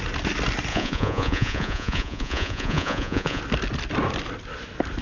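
Onboard sound of a mountain bike being pedalled up a choppy, rough climb, heard from a helmet or chin camera: tyres crunching over gravel and rock, with a dense run of small clicks and rattles from the bike and a steady low rumble.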